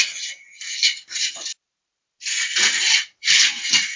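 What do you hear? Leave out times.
Small solar-kit beetle robot walking on a wooden floor: its little gear motor and plastic crank legs rasp and scrape in quick repeated bursts.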